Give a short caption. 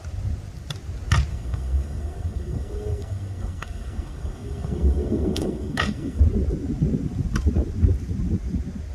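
Beach volleyballs being struck by players' hands and arms.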